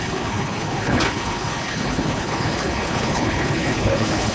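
Boehringer VDF 16-M 4 CNC lathe running under test, a steady mechanical hum with faint whining tones. A single sharp clunk comes about a second in.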